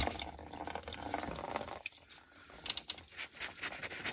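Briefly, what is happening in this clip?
Water draining from a disconnected shower-pump flexible hose, dripping and trickling into a plastic drip tray.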